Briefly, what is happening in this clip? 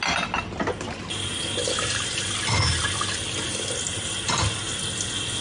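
Ceramic plates and bowls clinking and knocking against each other as they are scrubbed and moved at a kitchen sink.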